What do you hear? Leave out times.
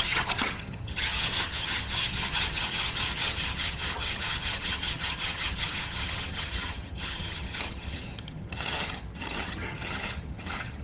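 Wrappers of two Magnum chocolate bars crinkled and rubbed between fingers close to the microphone.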